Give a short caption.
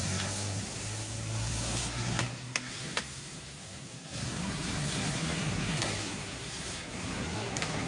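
Two metal spatulas scraping and clinking against a large wok as a big batch of pad thai noodles is tossed, with scattered sharp clicks, over a steady low rumble of traffic.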